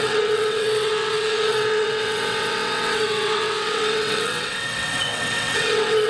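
Haas VF-4 CNC vertical mill dry-cutting 1018 steel with a 1/2-inch IMCO IPT7 carbide end mill at 200 inches per minute, the cut giving a steady tone. The tone drops out for about a second past the middle, then comes back.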